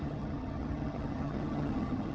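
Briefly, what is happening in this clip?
A run of about eight small, sharp clicks from the windage adjustment of a TruGlo red dot sight being turned, over a loud steady low hum.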